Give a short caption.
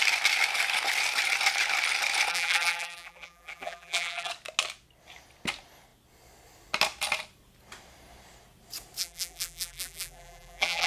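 Small metal differential parts clinking and rattling against each other and the walls of a plastic jar of solvent as they are stirred with a brush.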